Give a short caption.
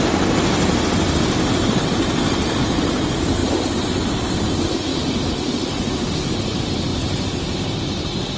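Helicopter running on the ground.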